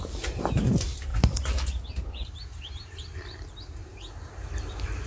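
Newly hatched cheonggye chicks peeping faintly under the brooding hen, short high peeps a few times a second, with a soft knock or two about a second and one and a half seconds in.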